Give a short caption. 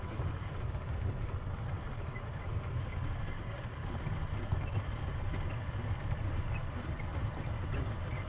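1/14 Tamiya Grand Hauler radio-controlled truck driving through wet grass, its electric motor and gearbox running.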